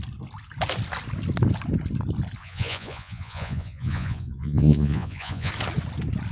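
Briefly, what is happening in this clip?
Sea water sloshing and splashing against the hull of a small fishing boat, its loudness rising and falling irregularly.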